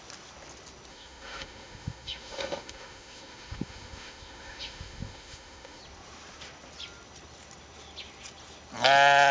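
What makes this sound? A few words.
sheep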